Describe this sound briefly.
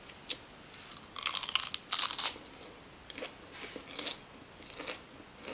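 Biting and chewing crisp lettuce leaf close to the microphone. Irregular wet crunches run throughout.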